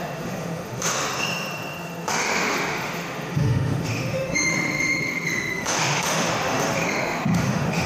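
A badminton rally in a reverberant sports hall: sharp cracks of rackets striking the shuttlecock, about one a second, with short high-pitched squeaks of court shoes on the floor and a few dull footfall thuds between the hits.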